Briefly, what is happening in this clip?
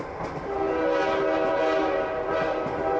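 Freight train hauled by a diesel locomotive running past: dense clatter of wheels over the rail joints over a low engine drone.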